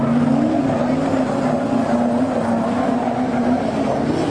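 Engines of several speedway saloon race cars running together as a pack, a steady loud drone whose pitch wavers slightly.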